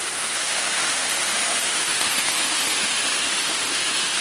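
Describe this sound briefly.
Small waterfall splashing over rocks and from a wooden flume into a pool.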